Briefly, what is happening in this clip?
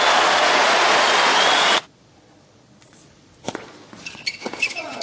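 Tennis stadium crowd cheering and applauding, with shouts rising out of it, in three loud stretches that each cut off suddenly at an edit. Between them, in quieter stretches, come sharp knocks of a tennis ball bouncing and being struck by rackets.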